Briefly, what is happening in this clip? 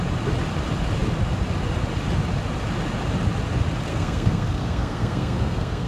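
Inside a moving car in a hailstorm: the steady low rumble of the car and its tyres on the wet, hail-strewn road, under a hiss of heavy rain on the roof and windscreen, with a couple of sharp ticks.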